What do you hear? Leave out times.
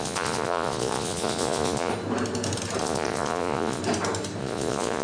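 Mallet driving a steel hand chisel into stone: a run of sharp, irregular taps as the carver chips away at the work.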